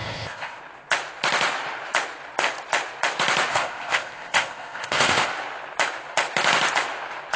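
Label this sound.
gunfire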